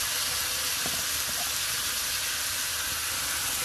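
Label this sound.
grilling fish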